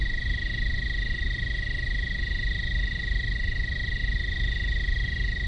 Commercial Township, NJ, USA - insects and owls
Mild temperatures revitalize insect chatter as midnight great horned owls signify territories. An industrial sand plant drones discreetly in the distance.
18 October 2016